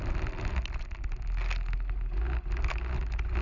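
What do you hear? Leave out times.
Quad bike engine idling.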